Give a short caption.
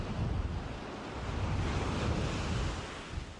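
Small waves washing onto a sandy beach, with wind buffeting the microphone.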